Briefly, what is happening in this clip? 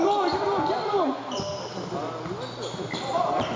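Indoor basketball game: the ball bouncing on the court, with players' voices calling out throughout, echoing in the gym.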